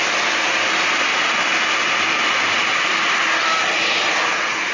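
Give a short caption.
Handheld hair dryer blowing steadily, a constant rush of air with a steady motor hum, used to dry hair straight over a round brush.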